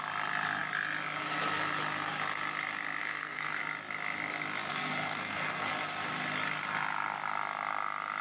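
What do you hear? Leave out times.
Table-mounted electric wood planer running steadily, its cutter head planing boards as they are fed through.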